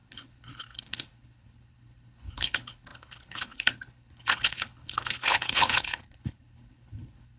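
Dried shrimp tipped from a bowl into a pot of water: crackly rattling and light splashing in several bursts, busiest about four and a half to six and a half seconds in.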